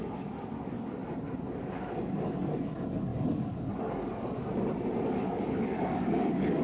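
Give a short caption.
Steady jet aircraft noise from an F-111's twin turbofan engines, a rumble that swells and eases a little.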